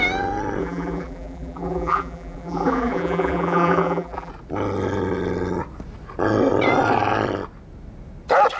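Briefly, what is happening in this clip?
A bull terrier grumbling and whining in a string of short bursts, the first ones with a wavering pitch, the later ones rougher and growly.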